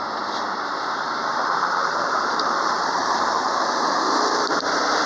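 Steady road and engine noise of a car driving, heard inside the cabin: an even rumble and hiss. The sound cuts out completely for a moment just after the start, then resumes.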